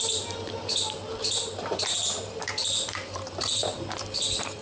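Light clicks and knocks of food containers being handled in a fridge, over a steady hum. A high chirp repeats about twice a second throughout.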